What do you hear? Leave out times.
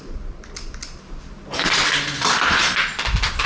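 Crunching and clinking of loose debris and broken material.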